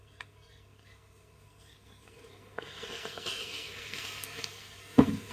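Clothes iron pressed on nylon seat-belt webbing over a towel: a hissing, scuffing noise for about two seconds from halfway in, then a loud thump as the iron is set down on the wooden workbench near the end.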